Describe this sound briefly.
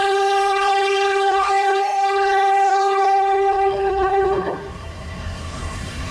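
Diesel locomotive's horn sounding in loud blasts.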